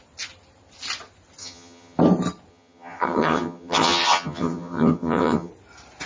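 Metal clunks, knocks and scrapes from parts being handled at a stationary diesel engine. A few light clicks come first, then one sharp knock about one and a half seconds in, then a run of louder, uneven clunks and scrapes with a little ringing.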